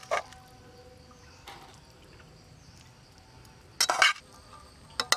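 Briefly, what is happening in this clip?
Metal utensils knocking against cookware.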